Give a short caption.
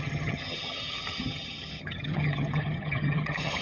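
Scuba breathing heard underwater.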